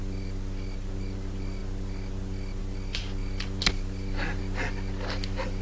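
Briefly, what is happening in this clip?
Low steady hum of an old television soundtrack under a faint, regularly pulsing high chirp.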